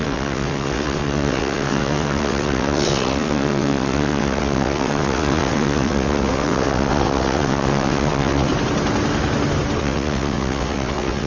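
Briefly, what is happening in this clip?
Helicopter rotor and turbine engines running steadily.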